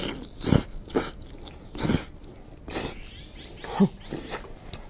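Close-up eating sounds of a mouthful of spicy meat-stuffed lamb stomach: wet smacking and slurping in short bursts, roughly one a second.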